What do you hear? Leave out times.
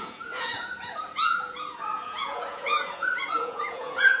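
A litter of four-week-old Labrador retriever puppies crying out with many short, high-pitched calls, several overlapping one another.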